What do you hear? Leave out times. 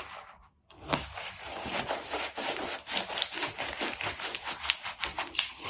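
Goalkeeper glove being handled and flexed close to the microphone: rustling, crinkling and scraping of the latex palm and foam body, with many quick clicks.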